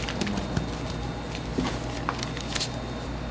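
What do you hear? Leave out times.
Bakery kitchen handling sounds.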